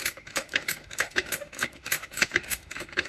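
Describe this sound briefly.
Hydraulic trolley jack being pumped to raise its saddle.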